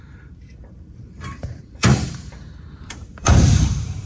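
Car door of a 1968 Chevrolet Camaro being pushed shut twice: a lighter shut about two seconds in, then a louder, firmer slam near the end.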